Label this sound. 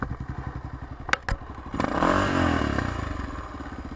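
motorcycle engine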